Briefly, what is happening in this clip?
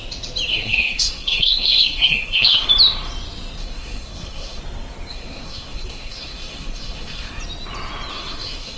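Small birds chirping and twittering in scattered bursts, with two busier spells of chatter, over a steady outdoor background.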